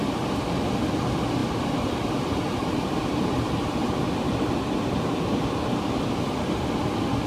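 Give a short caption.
Trane air handler's blower motor running steadily, still on after the thermostat call for fan has been removed while the new time-delay fan relay holds it on for its off-delay.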